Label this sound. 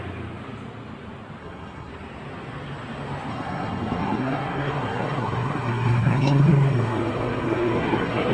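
vehicle engine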